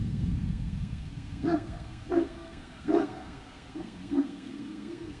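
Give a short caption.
Great Danes barking.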